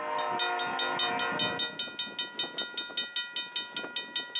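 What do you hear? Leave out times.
Approaching CN freight train led by a GE ET44AC locomotive sounding its horn.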